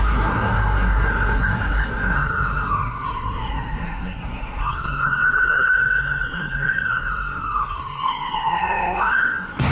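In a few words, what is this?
siren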